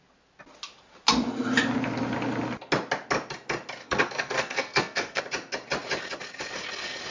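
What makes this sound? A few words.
wood turning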